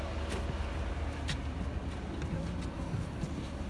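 Bus engine idling with a steady low hum, with a few light knocks of footsteps climbing the bus steps and walking onto its floor.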